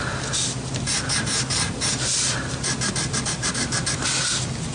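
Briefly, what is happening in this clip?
Crayon rubbed in short, quick strokes across paper, a faint, irregular scratching, over a steady low hum.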